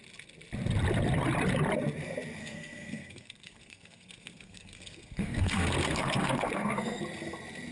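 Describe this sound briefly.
A scuba diver's exhaled breath bubbling out of the regulator underwater.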